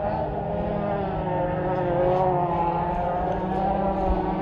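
A steady motor drone with several pitched layers that waver slowly up and down in pitch, like an engine running at a distance, with a few faint ticks about two seconds in.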